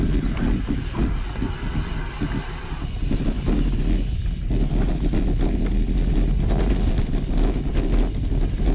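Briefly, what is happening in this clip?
Mountain bike riding on a trail: a continuous rumble and clatter of the bike rattling over rough ground, with a few brief easings along the way.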